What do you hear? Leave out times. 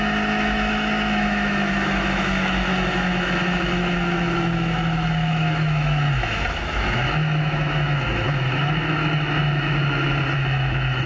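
Honda CB1000R's inline-four engine running at a steady cruise, heard onboard with wind rush on the microphone.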